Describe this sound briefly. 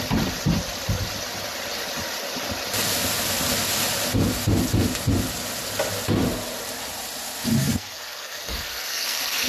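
Sliced vegetables sautéing and sizzling in oil in a nonstick frying pan, with scattered knocks of a utensil against the pan.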